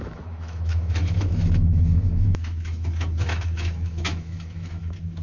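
Gondola lift cabin riding the cable: a steady low hum, swelling about one and a half seconds in, with scattered light clicks and rattles.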